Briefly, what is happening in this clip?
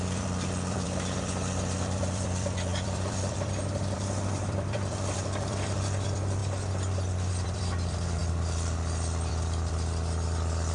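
Caterpillar D7R Series 2 bulldozer's diesel engine working under load.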